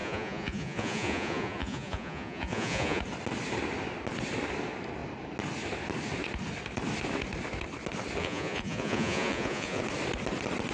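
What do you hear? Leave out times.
Fireworks display.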